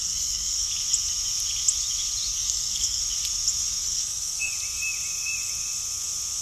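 Crickets and other grass insects chirping in a faint, steady, high-pitched chorus, with a few soft ticks.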